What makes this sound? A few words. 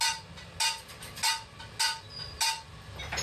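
hand tools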